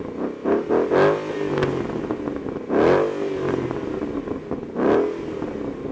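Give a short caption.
Fifth-generation Ford Mustang's engine breathing through a newly fitted aftermarket exhaust.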